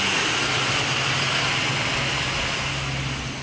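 Steady mechanical hum, a low drone with an even hiss above it, whose pitch steps down slightly about half a second in.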